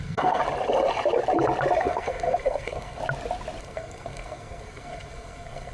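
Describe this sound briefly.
Underwater sound picked up by a submerged camera: muffled water movement and gurgling with scattered sharp clicks.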